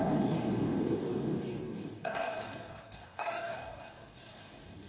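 A low rumble with a whine that rises and then holds a steady tone, followed by two sudden ringing pings about a second apart, each fading away.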